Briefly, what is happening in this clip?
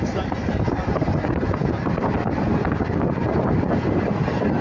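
Inside a moving car.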